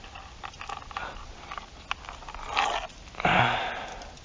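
Dry reeds and sticks crunching, with small metal clicks, as a set 330 body-grip trap is pushed into place. A short breathy grunt comes about three seconds in.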